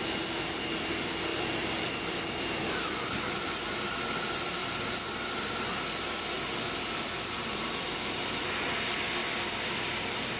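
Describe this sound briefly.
Star SA-16R Swiss-type sliding-headstock CNC lathe running, a steady machine whine over a high hiss.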